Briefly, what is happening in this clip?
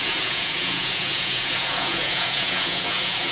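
High-pressure water jetter lance spraying a jet of water down into a sewer manhole, washing paper and waste out of the channel.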